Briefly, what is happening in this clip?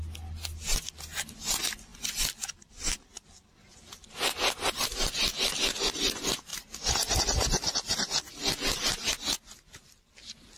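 Hands unwrapping and opening plastic surprise lollipop balls.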